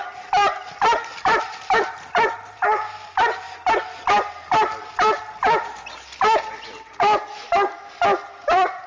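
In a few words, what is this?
dog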